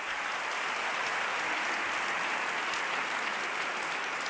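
A large seated audience applauding steadily, many hands clapping at once.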